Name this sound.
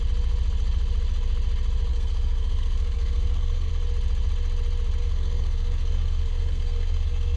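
motorcycle engine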